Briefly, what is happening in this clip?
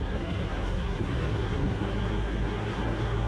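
Land Rover off-roader driving.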